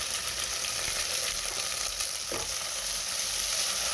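Wet ginger paste sizzling hard in hot oil with deep-fried onions in a nonstick pot, stirred with a spatula; a steady, loud sizzle.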